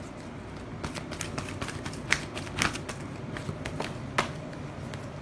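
A deck of tarot cards being shuffled by hand: irregular soft clicks and slaps of the cards, a few sharper ones standing out.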